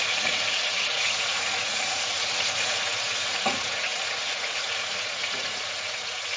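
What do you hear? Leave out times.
Ginger-garlic paste frying in hot oil in an aluminium pot.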